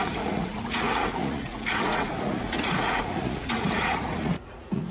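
Tap water running into a pedicure foot-spa basin, splashing and gurgling through bath-bomb foam, with a faint steady low hum underneath. The water sound drops away near the end.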